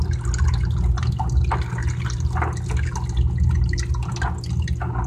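Hot water pouring and splashing out of an electric water heater's element port, down a cut-open 2-liter soda bottle chute into a plastic bucket. It keeps running because a hot-water sink tap is still open, so the tank is not a closed system.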